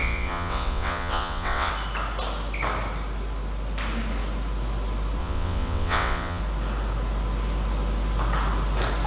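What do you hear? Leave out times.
Table tennis rallies: the celluloid ball clicking off the rackets and the table in quick, irregular runs, with a few short high squeaks in between and a steady low hum underneath.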